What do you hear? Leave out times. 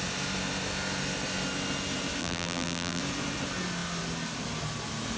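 Yamaha 225 outboard motor running at speed, driving the boat, over a rush of water spray and wind.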